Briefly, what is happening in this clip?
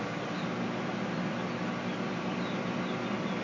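1983 Kenmore convection microwave running a microwave cycle at full power, drawing about 1400 watts.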